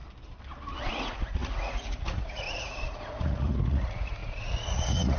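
Radio-controlled monster truck driving on asphalt: a motor whine rising in pitch toward the end, over a low rumble.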